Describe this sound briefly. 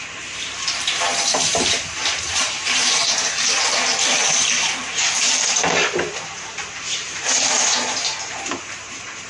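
Cooked rice being spooned into an aluminium pot onto beef masala: irregular scraping and rustling of the spoon and rice.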